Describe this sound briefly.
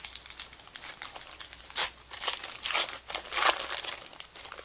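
Gold foil wrapper of a Panini Gold Standard football card pack crinkling and tearing as it is peeled open by hand.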